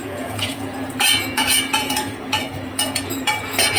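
A metal spoon scraping and clinking against a steel plate as salt, lemon slices and whole spices are tipped off it into an empty metal cooking pot, landing on its bottom. The clinks start about a second in and come in a quick irregular run, with a steady low hum underneath.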